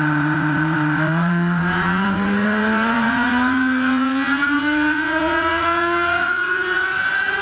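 Mazda 787B's R26B four-rotor rotary engine running on a chassis dynamometer. It holds a steady speed for about a second, then climbs slowly and steadily in pitch as it pulls up through the revs.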